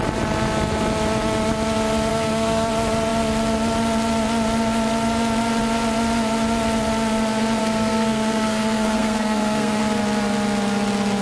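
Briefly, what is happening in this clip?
Quadcopter drone's motors and propellers humming steadily from the drone's own microphone.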